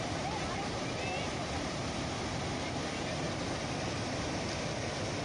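Fast mountain river rushing over boulders in whitewater rapids: a steady, loud rush of water.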